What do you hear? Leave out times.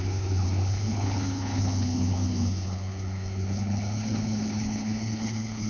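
John Deere 329D compact track loader's diesel engine running under way, its pitch rising and falling as it is throttled and steered.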